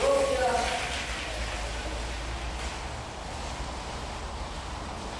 under the bridge, pedestrians, cyclists, rythmic sound of cars from above
22 August 2009, 16:50